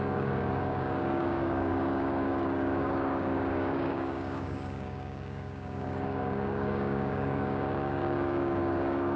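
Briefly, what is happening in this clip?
Two-stroke paramotor engine and propeller running steadily in flight, the pitch drifting slightly up and down.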